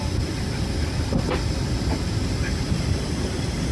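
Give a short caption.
Cabin noise inside a Boeing 747-400 moving slowly on the ground: a steady low rumble with a faint high whine.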